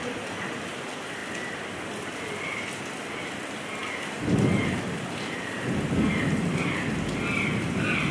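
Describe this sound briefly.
Heavy rain falling steadily.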